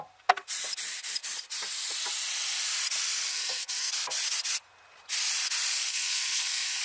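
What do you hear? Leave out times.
Compressed-air paint spray gun hissing as it sprays base-coat paint. A few faint clicks come first.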